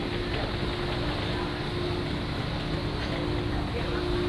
Kaohsiung International Airport, Taiwan - walking into the cabin
From the airport departure lounge, Towards the airport and into the cabin
Siaogang District, Kaohsiung City, Taiwan